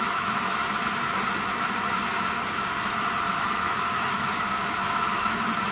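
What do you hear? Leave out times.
Household electric vegetable chopper with a 400-watt motor running steadily as vegetables are fed into it: an even motor whine over a lower mechanical hum.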